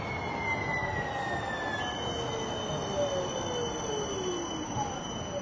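San Diego Trolley light-rail train running past, its wheels squealing on the rails over a steady rumble, with several high squealing tones that slide slowly down in pitch.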